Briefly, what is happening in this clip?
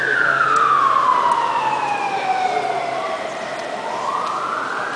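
Emergency-vehicle siren wailing in a slow rise and fall.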